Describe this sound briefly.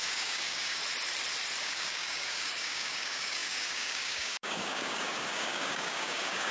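Shallow hot-spring stream rushing and cascading over rock slabs, a steady wash of water, with a few short low thumps here and there.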